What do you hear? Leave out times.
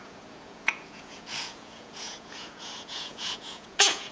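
A baby's soft breathy huffs with a couple of sharp clicks.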